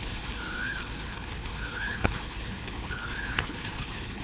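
A long red stick sparkler burning with a steady fizz. A bird's short rising-and-falling chirp repeats about once a second, and two faint sharp clicks come near the end.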